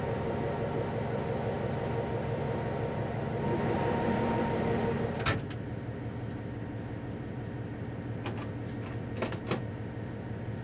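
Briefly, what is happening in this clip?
Inside the cab of an ex-CIE A class diesel locomotive, its General Motors diesel engine running with a steady drone.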